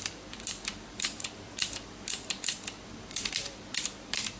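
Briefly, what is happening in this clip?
Cherry MX Blue mechanical keyboard switches being pressed one key at a time.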